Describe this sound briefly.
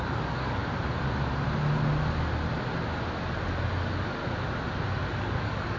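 Steady background hum and hiss.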